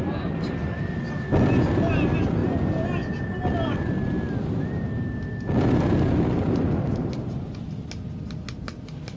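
Three explosion booms with long rumbling tails, one at the start, one about one and a half seconds in and one about five and a half seconds in, over a repeating high whistle that stops with the third blast. A run of sharp clicks follows near the end.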